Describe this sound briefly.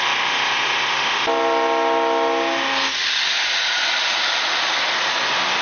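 Engine-driven air compressor of a pumpkin cannon running steadily.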